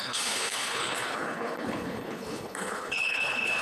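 Table tennis ball clicking on the table and paddles as a point is played: a series of sharp clicks, several of them ringing with a short high ping.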